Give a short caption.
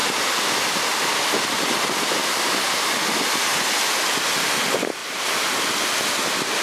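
Steady rush of ocean surf breaking on the rocky shore, mixed with wind buffeting the microphone.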